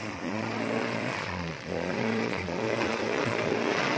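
Suzuki Jimny 4x4's engine revving up and down under load as it claws through deep mud ruts, its pitch rising and falling repeatedly, with a brief drop about two seconds in.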